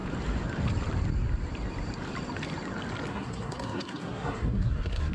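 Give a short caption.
Wind buffeting the microphone over choppy sea water around a small boat, a steady rushing noise with gusty low rumbles.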